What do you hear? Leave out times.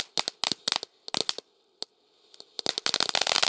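Ground fountain firework spraying sparks with dense, rapid crackling.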